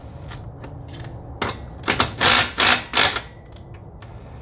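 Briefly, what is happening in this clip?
Cordless power tool run in many short bursts, in several groups, loosening the bolts on the bearing cap of an AAM 11.5 rear axle's differential.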